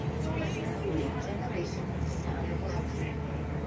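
Tour boat's engine running with a steady low drone, heard inside the passenger cabin, with passengers' chatter over it.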